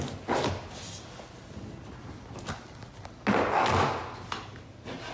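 Short rustling and rubbing handling sounds from hands and a damp cloth working a grasscloth wallpaper seam. There are two brief rustles near the start and a louder, longer rustle about three seconds in.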